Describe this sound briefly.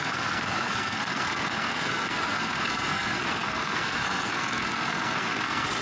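Vintage Fordson tractor's engine running steadily under load as it pulls a plough.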